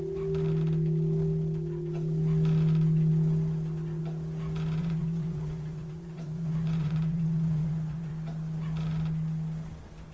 Rue de l'Église, Rumegies, France - Rumegies (Nord) - église
Rumegies (Nord)
église - la volée automatisée